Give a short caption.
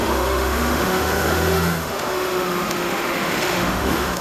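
Small delivery motorcycle's engine.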